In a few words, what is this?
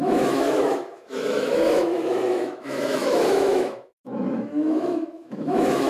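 lemur, polar bear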